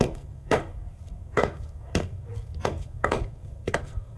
high heels on exterior
footsteps, ground, steps, walking, walks